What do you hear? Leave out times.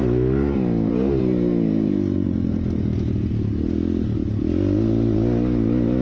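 Thumpstar pit bike's single-cylinder four-stroke engine being ridden hard, revving up and easing off again and again.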